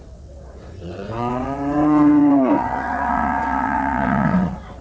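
One of the cattle mooing: a single long call that swells, drops sharply in pitch about halfway through, then carries on lower for about two seconds before stopping.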